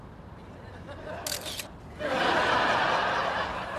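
A camera shutter clicks about one and a half seconds in, the photo going off on its self-timer. Then a studio audience laughs loudly to the end.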